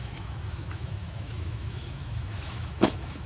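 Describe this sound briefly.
Steady shrill insect chorus, a continuous drone at two high pitches.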